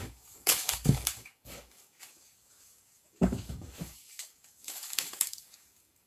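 Paper and cardboard rustling and crinkling as a tea sachet is pulled from a cardboard advent calendar and handled, with a dull thump about three and a half seconds in.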